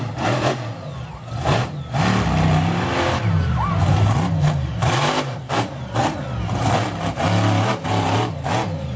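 Monster truck engine revving hard, its pitch rising and falling over and over as the throttle is worked.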